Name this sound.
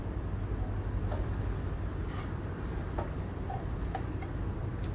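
furniture panels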